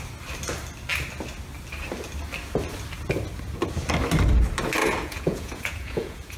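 A hinged door being opened: a dull thump about four and a half seconds in, with latch and handle clicks just after it, among scattered light clicks and taps.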